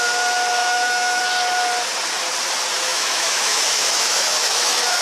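Boeing 737 jet engines running as the airliner rolls along the runway: a steady rushing hiss with a steady whining tone that stops about one and a half seconds in.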